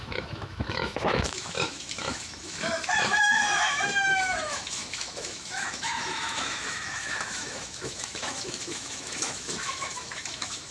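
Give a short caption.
F1 Large White × Landrace crossbred piglets grunting.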